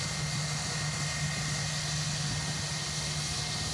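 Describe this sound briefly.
Airbus A319 jet engines running up to takeoff power on its takeoff roll.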